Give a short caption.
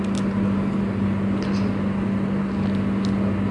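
Steady low electrical hum, like a fan or appliance running, with a few faint light ticks.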